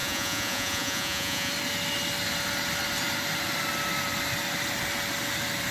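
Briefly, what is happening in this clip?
Angle grinder with a dust shroud raking out the mortar joints in a brick wall: a steady high motor whine over a loud grinding hiss.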